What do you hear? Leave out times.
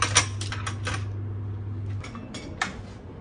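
Metal kitchen utensils and cutlery clinking and clattering as they are handled and put away: knives slid into a knife block, a cutlery drawer rattling.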